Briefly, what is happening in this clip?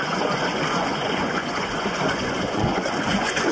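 Water sloshing around and inside a partly submerged car in a river, a steady rush of water noise.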